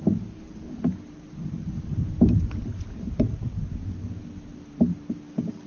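Irregular knocks and thumps on a plastic fishing kayak, about six in all, as an angler works a rod and reel, with a rumble in the middle and a faint steady hum underneath.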